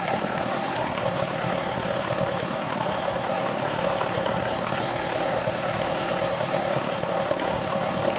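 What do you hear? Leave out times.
Boat engine idling steadily at an even pitch.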